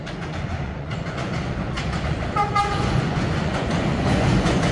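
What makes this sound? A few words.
subway train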